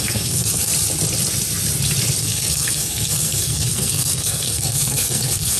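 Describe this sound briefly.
Tap water running steadily into a utility sink, splashing over a bundle of paint brushes held under the stream as the brush cleaner is rinsed out of them.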